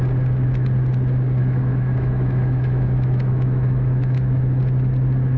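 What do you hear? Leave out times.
Bus engine and road noise heard inside the cabin while cruising on a highway at about 120–140 km/h: a steady, loud low drone with a few faint ticks and rattles.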